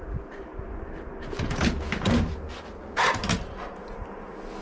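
Three sharp clacks within about a second and a half, the last the loudest, over a low steady background.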